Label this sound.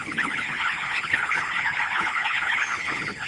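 chicken flock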